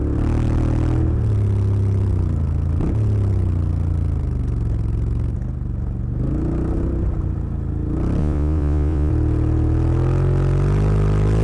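Honda X-ADV 750's parallel-twin engine under way on a gravel track, its pitch falling and rising several times as the throttle is eased and opened, with a dip in loudness around five and a half and seven and a half seconds in.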